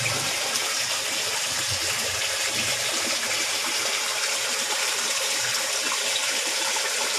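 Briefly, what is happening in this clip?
Steady rush of water in a koi pond, aerated by a ring of air tubing bubbling under the surface.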